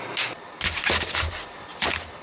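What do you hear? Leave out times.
Liquid is poured into a pot of chicken and potatoes.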